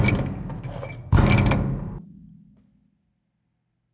morley knocks echo
For the 2021 production of Christmas Carol I created an enhance version of Marley knocking. The knock is enhanced with a piano note and a chain. This version adds echo.